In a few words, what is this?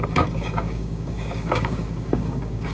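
plastic toy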